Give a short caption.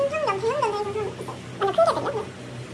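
A small dog whining: a run of high, wavering cries that slide up and down in pitch, a short break.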